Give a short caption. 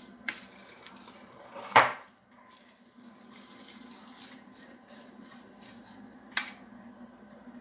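A metal spoon stirring a thick mashed-potato-and-rice batter in a glass bowl.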